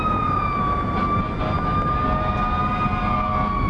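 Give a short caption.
Fire engine's Federal Q mechanical siren wailing as the truck approaches.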